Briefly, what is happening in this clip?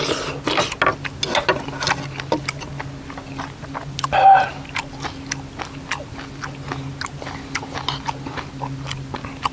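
Close-miked chewing and biting of braised kimchi and pork belly: wet mouth sounds and many small clicks.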